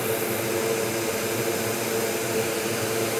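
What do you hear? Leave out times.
Hot air rework station blowing steadily, a constant airy rush with a fan hum, while it heats a replacement IC to reflow it onto a MacBook Air logic board.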